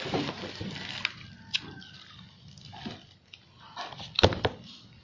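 Close-up chewing and mouth sounds with scattered small clicks, and one sharper knock about four seconds in.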